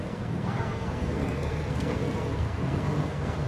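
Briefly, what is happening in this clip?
City transit bus driving off along the street, its engine running steadily with road traffic noise around it.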